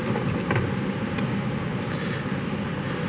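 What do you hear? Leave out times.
Steady low hum of a fan running in the car's cabin with the ignition switched on.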